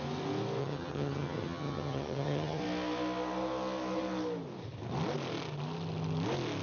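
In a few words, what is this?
race car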